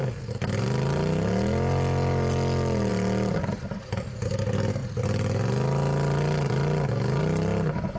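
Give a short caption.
Rock buggy's engine revved again and again in short bursts.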